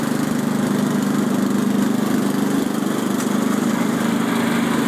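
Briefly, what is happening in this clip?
Riding lawn mower's engine running steadily at an unchanging speed.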